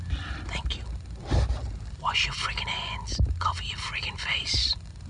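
A man whispering in short breathy phrases over a low steady hum, with one sharp click about three and a half seconds in.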